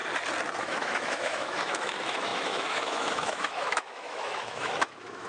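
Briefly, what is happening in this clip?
Skateboard wheels rolling over rough concrete and asphalt, with several sharp clacks of the board striking the ground.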